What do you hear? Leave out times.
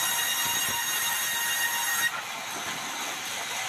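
Sawmill band saw running and cutting red meranti planks: a steady mechanical whine and cutting noise.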